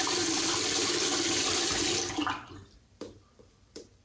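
Bathroom tap running steadily as water is added to the shaving brush and lather, shut off a little over two seconds in. Then a few faint, short strokes of the shaving brush.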